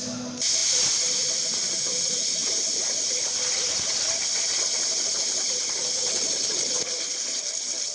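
Plasma arc of a Hypertherm Powermax1250 G3 torch on a CNC table cutting steel plate: a sudden loud, steady hiss starts about half a second in. It eases a little about six and a half seconds in, and a softer hiss carries on.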